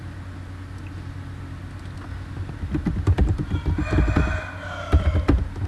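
Computer keyboard typing in short runs from about two and a half seconds in. A chicken calls in the background a little after three and a half seconds in: one short pitched call lasting under a second.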